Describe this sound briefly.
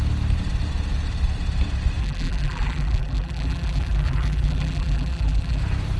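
1972 Triumph Tiger motorcycle's parallel-twin engine running steadily.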